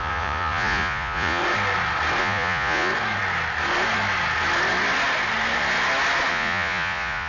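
TVS XL 100 BS6 moped's small single-cylinder four-stroke engine starting and running, the throttle blipped over and over so the engine note rises and falls. It now starts properly, the no-start fault from rat-chewed ECU wiring having been repaired.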